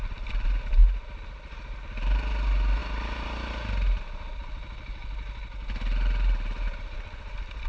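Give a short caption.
Four-stroke dirt bike engine on a rough trail, the revs rising and falling as the throttle is worked.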